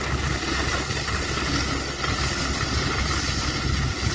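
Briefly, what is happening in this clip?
Case tractor engine running steadily under load while it pulls a Dezwaef slurry tanker that is spreading slurry.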